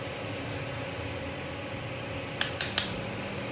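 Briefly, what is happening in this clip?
Sharp metal clicks from a revolver frame and screwdriver being handled.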